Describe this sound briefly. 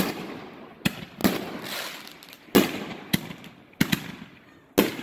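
Tannerite 24-shot slow-fused artillery shell fireworks going off in quick succession. There are about a dozen sharp bangs at uneven intervals, each trailing off in a short echo.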